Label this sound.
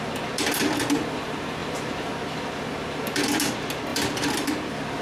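cassette deck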